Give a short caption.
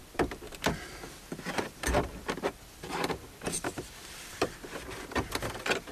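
Irregular clicks, knocks and scrapes of plastic dashboard trim and instrument-cluster parts of a Volkswagen Touareg being pried and worked loose by hand with plastic trim tools and a screwdriver.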